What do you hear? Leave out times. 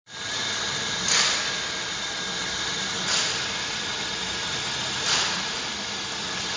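Holden Commodore 3.8-litre V6 engine idling steadily.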